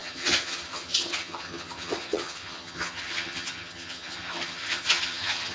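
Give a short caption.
Several bully-breed puppies crunching and chewing hard, unsoftened dry kibble from a shared pan, a steady scatter of irregular crisp crunches and clicks.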